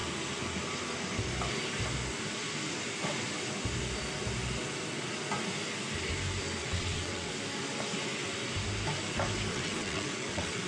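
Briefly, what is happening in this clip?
Strips of meat sizzling in a hot wok as they are stir-fried, with a nylon spatula scraping through the pan and tapping its side a few times.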